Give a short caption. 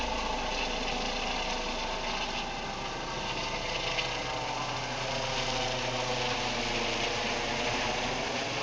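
Eurocopter EC135 twin-turbine helicopter lifting off and climbing away.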